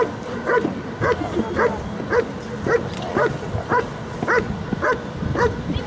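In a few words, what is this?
dog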